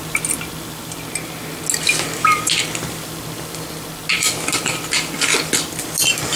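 Mojito mix trickling from a bottle into a wine glass, then a bottle being handled and its cap twisted on, with a run of small clicks and taps in the last couple of seconds.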